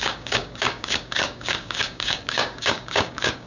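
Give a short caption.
Tarot deck being hand-shuffled overhand.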